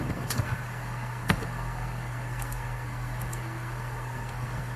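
A few scattered single clicks from computer input at a desk, with a steady low electrical hum under them.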